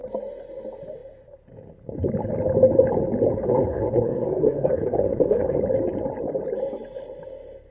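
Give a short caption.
A diver breathing underwater through a DIY hookah rig's regulator.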